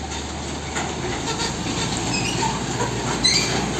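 Isuzu Giga tractor-trailer fuel tanker driving past on the road: a steady heavy diesel-engine and tyre rumble with a low hum underneath, growing a little louder about a second in. A few faint high chirps sit over it.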